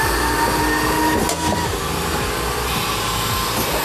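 Robotic palletizer at work: the Doosan collaborative robot arm and its vacuum gripper run with a steady mechanical hum and a thin motor whine while it carries a box. There is a sharp click about one and a half seconds in.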